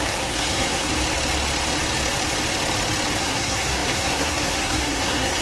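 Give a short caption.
Car engine idling steadily, heard close up from the open engine bay.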